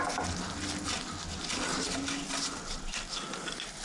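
Small metal tool clicks as an Allen key and loose bolts are handled against a bicycle frame: one sharp click at the start, then faint scattered ticks and taps.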